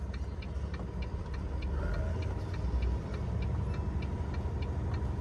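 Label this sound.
turn signal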